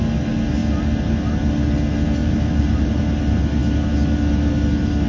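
Steady cabin noise inside a Boeing 737-700, its CFM56-7B engines droning with a constant deep rumble and steady hum tones, unchanging throughout.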